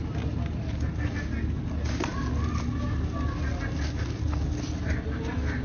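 Hands breaking and crumbling a soft sand-cement block into a tub of watery cement slurry: gritty crunching and crumbling, with one sharp crack about two seconds in, over a steady low rumble.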